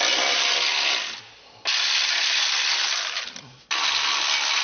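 Cordless electric ratchet spinning out 15 mm bolts from a tow hook support, running in three bursts of one to two seconds each.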